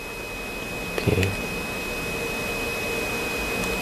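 Steady hiss with a faint constant high-pitched tone: the background line noise of a radio broadcast recording. A brief faint sound about a second in.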